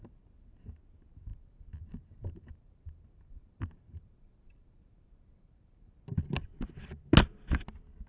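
Downhill mountain bike rolling over a rough concrete surface: scattered light clicks and knocks of the bike rattling, then near the end a burst of louder clattering knocks with one sharp bang.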